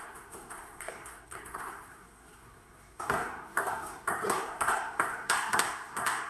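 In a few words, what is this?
table tennis ball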